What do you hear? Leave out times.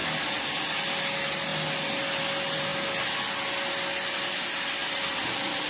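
Prolux X8 Elite backpack vacuum running steadily while its brush roll nozzle works over a sealed rubber-backed mat, the nozzle sticking to the mat even with the suction relief valve open.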